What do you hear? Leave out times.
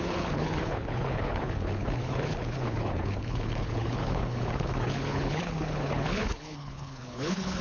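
Yamaha YZ125 two-stroke single-cylinder motocross engine ridden hard, its revs rising and falling with the throttle.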